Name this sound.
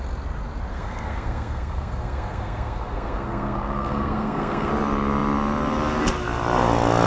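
motorcycle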